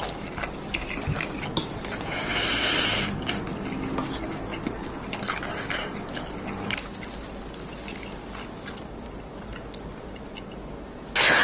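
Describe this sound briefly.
Crisp, butter-toasted bread crackling and crunching in short bursts as a cheese-filled egg toast sandwich is torn apart and handled by hand.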